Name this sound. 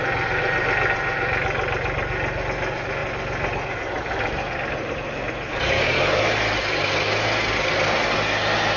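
tractor engine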